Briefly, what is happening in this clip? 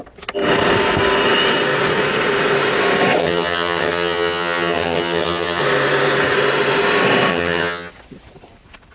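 Scattered knocks and clicks as a wooden board is handled and set in place.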